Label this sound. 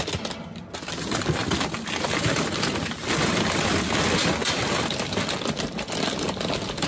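charcoal briquettes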